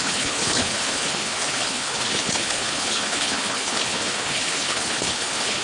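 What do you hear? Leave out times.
Small spring-fed mountain stream running over rocks and plunge pools, a steady water hiss, with scattered light knocks and clicks from wading gear being handled.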